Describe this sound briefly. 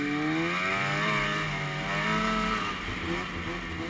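Polaris IQ 600 snowmobile's two-stroke engine running at trail speed.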